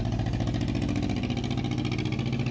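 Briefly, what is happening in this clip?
A boat engine running on the river.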